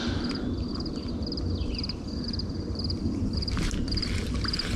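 An insect chirping steadily, short high pulsed chirps about twice a second, over a faint low background rumble. A single sharp click about four seconds in.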